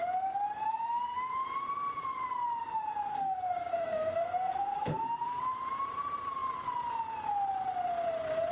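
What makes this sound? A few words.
siren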